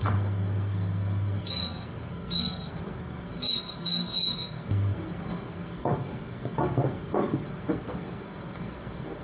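Induction hob's touch panel beeping as its controls are pressed: five short high beeps between about one and a half and four and a half seconds in. Then a glass pan lid clinks and clatters onto the rim of the pan several times.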